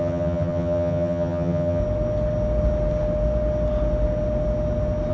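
Steady room hum: an even low rumble with a constant mid-pitched whine.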